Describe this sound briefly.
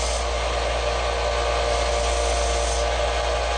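Small bench belt sander running with an 80-grit belt while a tool is held lightly against it: a steady grinding hiss over the motor's hum, easing and picking up now and then as the pressure changes.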